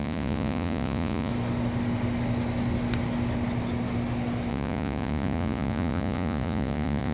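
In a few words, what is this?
machine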